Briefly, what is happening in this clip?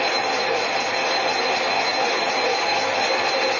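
Sieg SC4 lathe running steadily at 240 RPM with the cross slide under power feed, taking a 5 thou facing cut on a cast-iron flywheel.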